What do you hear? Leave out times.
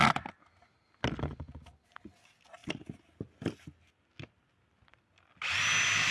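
Cordless drill working pine boards.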